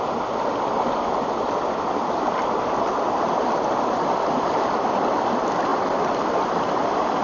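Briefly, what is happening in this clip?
Mountain stream running over rocks in a steady rush of water.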